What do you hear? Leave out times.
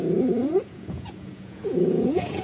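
An animal giving two short pitched cries that rise and fall.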